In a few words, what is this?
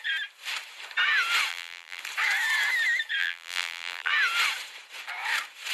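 animal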